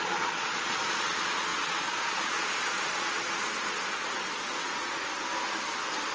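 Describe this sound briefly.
Lionel 736 O-gauge steam locomotive and its freight train running on the track: a steady whirring rush of the motor and the wheels rolling on the rails, with a faint hum underneath.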